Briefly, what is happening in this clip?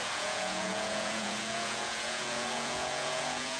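LS-swapped Ford Crown Victoria's V8 running under load on a chassis dyno, its engine note climbing slowly through a pull.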